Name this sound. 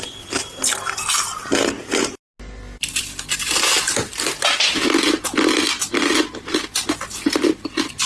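frost crunching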